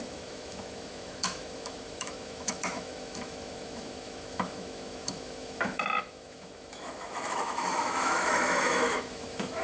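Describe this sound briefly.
Small metal clicks and scrapes of a ball-end hex screwdriver tightening bearing-block screws on an aluminium C-beam actuator.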